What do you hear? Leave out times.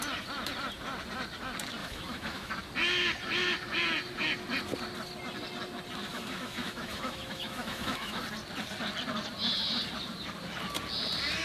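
Farm ducks quacking in quick runs of short calls.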